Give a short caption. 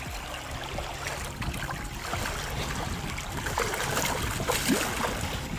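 Shallow water sloshing and lapping around the angler's hands and a channel catfish being released.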